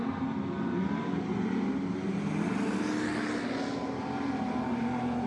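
Several standard saloon race cars' engines racing on a dirt speedway track, their notes rising and falling over one another, with a car passing close about three seconds in.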